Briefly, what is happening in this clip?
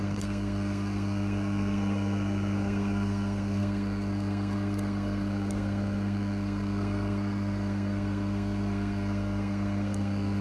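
Hot air rework gun blowing steadily on a circuit board, a constant hum with an even rush of air. It is desoldering the shorted ignition-coil driver MOSFET from a car's engine control module.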